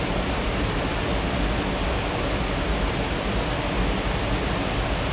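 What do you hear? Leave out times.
Shiraito Falls' many thin cascades and the shallow rocky stream below them rushing: a steady, unbroken water sound with no change in level.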